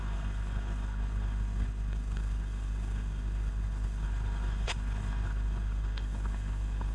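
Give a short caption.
Steady low electrical hum.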